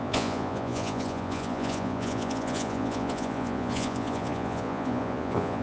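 Plastic packaging and paper crinkling and rustling in short irregular crackles as parts are handled, with a sharper, louder crackle near the end. A steady low hum sits underneath.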